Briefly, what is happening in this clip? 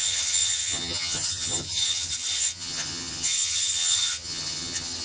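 Band saw running, its blade cutting thin aluminum sheet, with a steady motor hum and a high whine.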